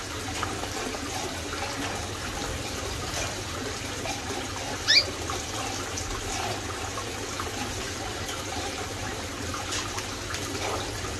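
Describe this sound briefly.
Steady trickle of running water.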